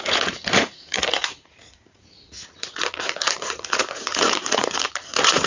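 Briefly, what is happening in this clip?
Plastic snack pouch crinkling and rustling in irregular bursts as it is handled and torn open.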